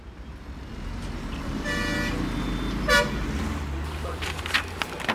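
Road traffic rumbling, with two car horn toots: a longer one about two seconds in and a short one about a second later. A few sharp clicks near the end.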